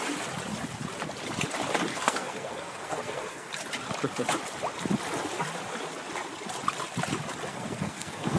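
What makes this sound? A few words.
wind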